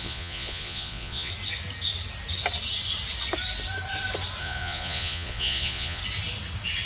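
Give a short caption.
Small birds chirping rapidly and continuously.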